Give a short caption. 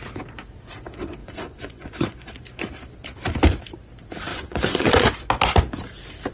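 Plastic Blu-ray keep cases being slid out of a cardboard slipcase and handled.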